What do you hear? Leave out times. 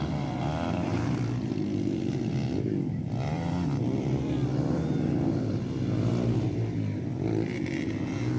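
Several motocross bikes racing on a dirt track, their engines revving up and down over the jumps.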